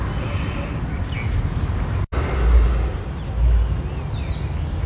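Outdoor ambience: a few birds giving short falling chirps over a steady low rumble. The sound drops out briefly about two seconds in.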